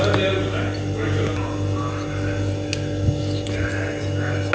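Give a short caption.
Steady low hum with three sharp clicks of a metal serving utensil knocking against the dessert tray while scooping.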